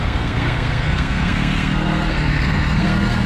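Small motor vehicle engines running close by: a motor tricycle's engine, with a motorcycle approaching whose engine note rises and grows louder through the second half.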